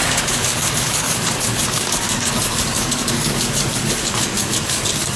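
Water from rooftop sprinklers spraying and pattering on asphalt shingles: a steady hiss with fine ticking, a little louder and hissier at the start.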